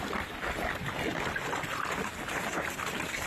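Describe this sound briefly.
Pigs eating fruit.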